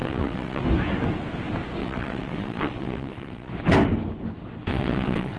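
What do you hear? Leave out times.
Loud muffled rumbling and rustling noise.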